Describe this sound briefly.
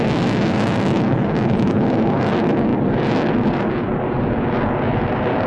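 Lockheed Martin F-22 Raptor's twin Pratt & Whitney F119 turbofans in a low display pass.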